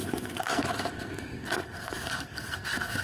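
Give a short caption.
Irregular crinkling, rustling and small sharp clicks of a clear plastic ink absorber housing and its felt pads being handled and worked into place.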